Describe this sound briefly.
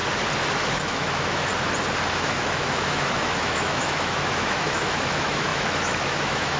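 Steady rushing background noise.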